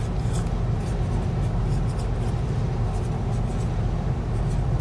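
Dry-erase marker writing on a whiteboard: short, faint scratchy strokes, over a steady low hum.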